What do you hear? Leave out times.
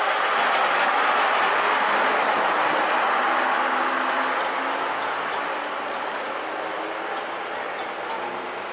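Engine of a vintage Midland Red single-deck bus driving past close by, growing louder as it approaches. It is loudest as it passes.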